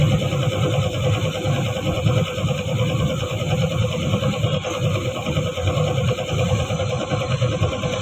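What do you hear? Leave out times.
Small air compressor running steadily with a hum, while a paint spray gun hisses.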